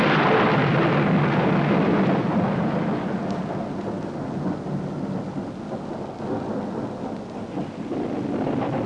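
A sudden crack of thunder that rolls on as a long, fading rumble, swelling again slightly near the end.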